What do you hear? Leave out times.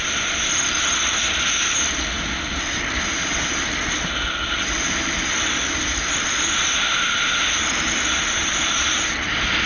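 Jet ski engine and water jet running steadily at cruising speed, with water rushing past the hull.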